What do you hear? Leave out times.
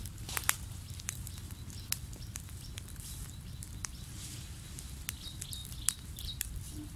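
Small fire of dry leaves and twigs burning on the ground, crackling with irregular sharp snaps, a few of them louder than the rest.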